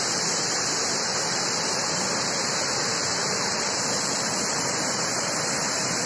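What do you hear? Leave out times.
Waterfall water pouring and splashing over rocks, a steady rushing noise.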